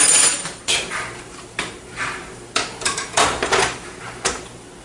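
Clicks, scrapes and knocks of hard plastic and metal as a GeForce GTX 660 Ti graphics card is handled and pushed into a PC case's expansion slot. There are about seven separate knocks and scrapes, the loudest right at the start.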